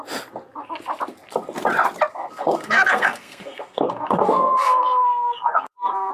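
Australorp and desi hens clucking and calling while they feed, a run of short calls. A longer drawn-out call comes about four seconds in.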